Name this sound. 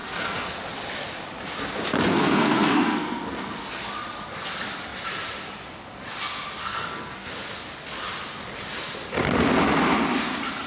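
breakfall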